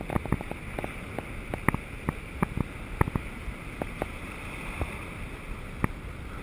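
Small sea waves lapping against a rocky shore: a faint steady hiss of water with many irregular sharp ticks and clicks.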